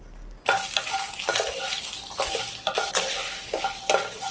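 Dried red chillies sizzling in a little oil in a nonstick pan as a spatula stirs them. The spatula scrapes and knocks against the pan about twice a second, starting about half a second in.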